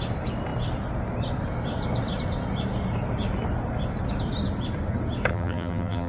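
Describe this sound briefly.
Steady high-pitched chirring of insects, with a few faint clicks and taps from handling the typewriter's base board.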